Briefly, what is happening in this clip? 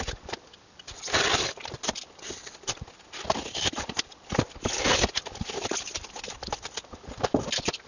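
Utility knife scraping and cutting into a wall board, in irregular strokes with clicks, and the board knocked and handled.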